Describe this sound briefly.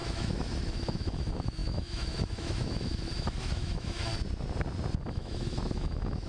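Multirotor camera drone's motors and propellers whining, heard from the drone's own microphone.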